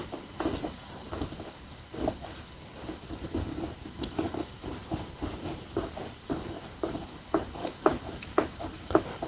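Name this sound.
screwdriver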